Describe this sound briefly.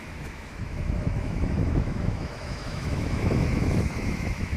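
Wind buffeting the microphone in uneven low rumbling gusts over a steady outdoor hiss.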